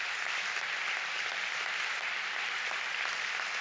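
Large audience applauding, many hands clapping at a steady level.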